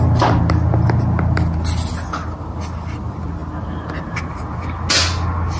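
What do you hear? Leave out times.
Handling noise from a plastic projector remote turned over in the hands.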